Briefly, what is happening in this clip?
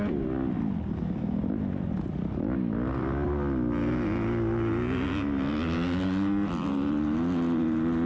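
Motocross bike engine heard from on board, revving up and down over and over as the rider races the lap, its pitch rising on the throttle and falling each time it is rolled off.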